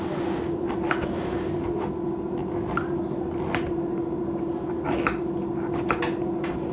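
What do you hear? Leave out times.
Sharp, irregular clicks and knocks of tools and material being handled on a work table, over a steady low hum.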